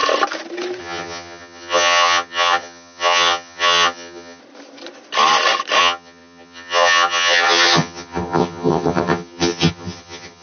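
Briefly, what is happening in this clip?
Industrial straight-stitch sewing machine stitching through fabric in several short runs, with cloth rustling as the work is handled between runs.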